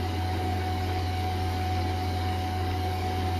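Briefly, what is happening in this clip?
Metcal HCT2-120 hot air rework station running steadily: the low hum of its internal air pump with an even hiss of air from the hot air pencil, and a faint higher whine above it, all unchanging.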